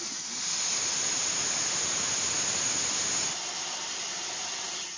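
Compressed air blasting through a car's disconnected AC pipeline from the expansion-valve side, a loud steady hiss that flushes out trapped water and dirt. A high whistling edge rides on it until about three and a half seconds in, and the blast cuts off near the end.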